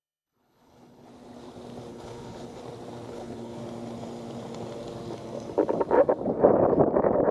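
A steady drone with a few even tones, from a motorboat's engine out on the water, fades in about half a second in. Near the end it gives way to louder, choppy water splashing against a windsurf board, with wind buffeting the microphone.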